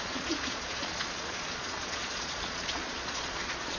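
Heavy tropical downpour: torrential rain pouring steadily onto the flooded ground, with individual close drops ticking now and then.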